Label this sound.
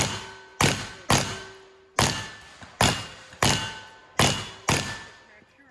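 revolver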